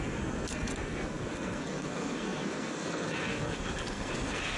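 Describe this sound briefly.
Sea surf breaking and washing over rocks, with wind buffeting the microphone.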